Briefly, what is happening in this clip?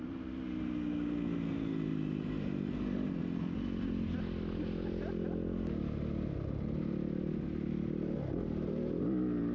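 Yamaha dirt bike engine under way, its pitch rising and falling with the throttle and gear changes.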